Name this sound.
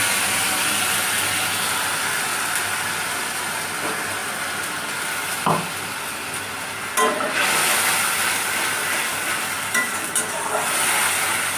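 frying food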